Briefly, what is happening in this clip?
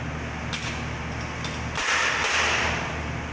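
Steady electrical hum in a switchgear room while an air circuit breaker is worked by hand.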